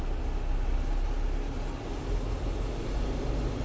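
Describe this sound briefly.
Heavy truck's diesel engine running steadily at low speed in slow traffic, a low rumble heard inside the cab.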